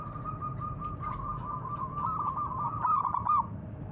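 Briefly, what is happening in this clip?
Zebra doves (perkutut) cooing.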